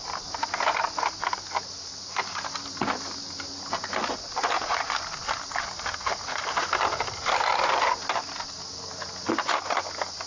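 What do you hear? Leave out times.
Scattered plastic clicks and rattles of a toy articulated bus being handled and turned over a cardboard box, with a steady high hiss behind.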